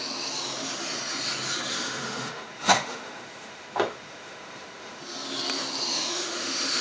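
Lie-Nielsen No. 66 beading tool scraping along a small wooden strip in two strokes with a rasping hiss, with a few sharp clicks between them. The blade is set shallow, so it only scratches the surface to start the bead.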